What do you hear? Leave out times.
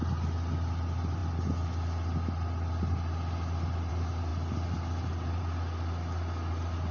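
New Holland tracked combine harvester's diesel engine running steadily as the machine crawls off the road over a paddy-field bund.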